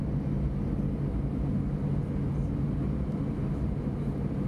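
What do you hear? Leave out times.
Airbus A320 cabin noise while taxiing after landing: the engines run at low thrust, heard through the fuselage as a steady rushing drone with a low hum.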